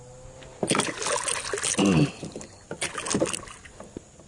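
Splashing and knocking at a small boat in three loud, sudden bursts, about one, two and three seconds in.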